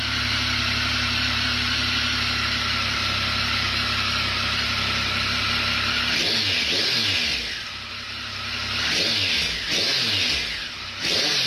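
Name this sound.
motorcycle engine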